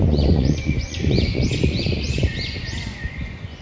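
A bird calling a quick series of about nine rising-and-falling notes, roughly three a second, growing fainter towards the end, over a low rumbling noise.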